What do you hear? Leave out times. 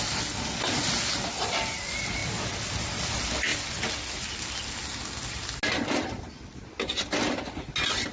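Baby cabbage and shrimp sizzling in a hot wok while a metal spatula stirs them, scraping and knocking against the pan; a few strikes leave the wok briefly ringing.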